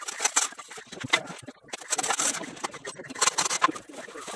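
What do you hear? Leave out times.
Masonry work sped up eightfold: irregular scraping and tapping of masons spreading and levelling cement mortar, run together into a rapid, garbled clatter.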